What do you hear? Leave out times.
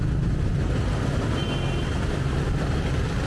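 Riding on a motorbike taxi through dense scooter traffic: a steady low rumble of small motorbike engines and road noise.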